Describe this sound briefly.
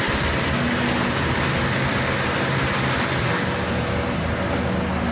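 Cat 320B excavator's diesel engine running under load while it digs and swings, its note shifting several times as the hydraulics are worked.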